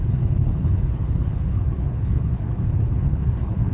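Steady low rumble of a car driving along a highway, road and engine noise heard from inside the cabin.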